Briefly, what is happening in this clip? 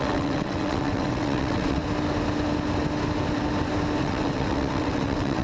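Aeroworks Extra 260 model aircraft's motor and propeller running steadily in flight, heard from on board over a steady rush of wind noise.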